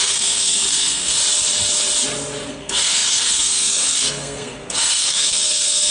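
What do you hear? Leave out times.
A 2 kW laser tube cutter cutting thin stainless steel square tube.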